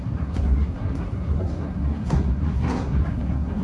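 Underground metro station ambience: a steady low rumble, with a few light knocks and scuffs of steps on metal floor plates and escalator.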